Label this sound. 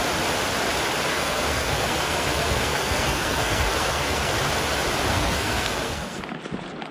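rushing noise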